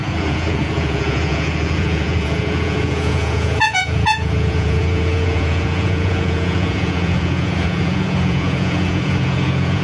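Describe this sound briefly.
Ashok Leyland BS-6 bus's diesel engine running steadily.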